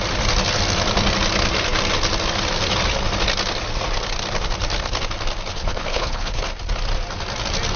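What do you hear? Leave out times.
Supercharged nitromethane-burning Hemi V8 of a Top Fuel dragster or Funny Car idling, a loud, steady, rapid crackling rattle over a low engine drone.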